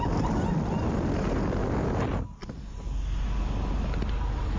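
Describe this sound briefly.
Loud wind rushing through the open door of a small high-wing jump plane in flight, over the drone of its propeller engine.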